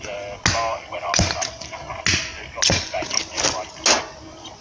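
Hatchet chopping small sticks of kindling on a log chopping block: six sharp chops at uneven intervals.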